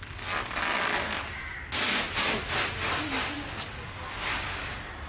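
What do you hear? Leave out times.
Rice grains pouring out of stitched woven plastic sacks onto a concrete floor as the sacks are ripped open, in a series of rushing, rustling bursts with the plastic weave crinkling.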